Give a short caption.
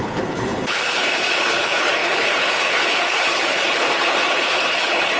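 Steady road and engine noise of a car being driven.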